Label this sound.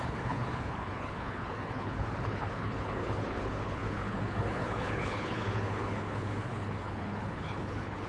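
traffic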